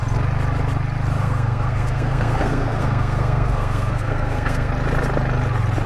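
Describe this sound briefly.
Single-cylinder motorcycle engine running steadily under load as the bike rides slowly over a rough, rocky track, with a few small knocks from the bike over the stones.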